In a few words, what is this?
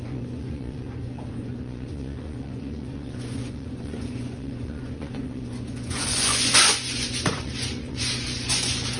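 aluminium foil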